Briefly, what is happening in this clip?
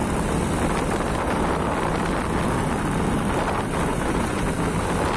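Steady wind rushing over the microphone of a moving vehicle, with the vehicle's engine and road noise running underneath.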